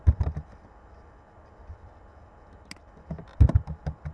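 Computer keyboard keystrokes in two quick bursts, one at the start and one from about three seconds in, with a single sharper click just before the second burst: a password being typed and then typed again to confirm it.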